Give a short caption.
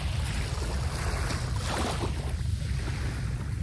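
Small sea waves washing onto a sandy beach: hissing surges of surf that swell and fall back.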